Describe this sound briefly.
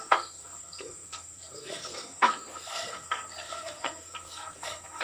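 Aluminium ladder knocking and creaking under a man's feet and hands as he climbs down it: a scatter of short clicks and knocks.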